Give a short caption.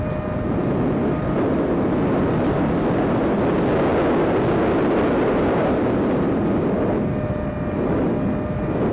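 XK A1200 electric RC airplane heard from its onboard camera in flight: loud rushing wind buffeting the microphone, with the motor's thin whine holding a near-steady pitch that wavers a little as the plane banks and throttles.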